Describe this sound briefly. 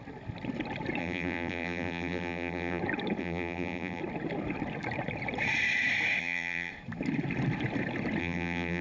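Scuba diver breathing through a regulator underwater.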